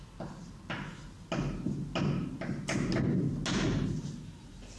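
Chalk on a blackboard as a circuit diagram is drawn: about seven sharp taps and short scrapes, the loudest one late on.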